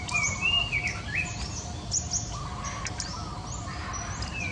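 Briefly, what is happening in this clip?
Birds calling.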